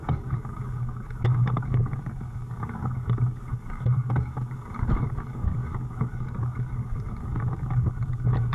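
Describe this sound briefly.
Muffled ride noise of a vehicle-mounted camera going over a rough dirt trail: a steady low rumble with frequent knocks and rattles as the wheels hit bumps and stones.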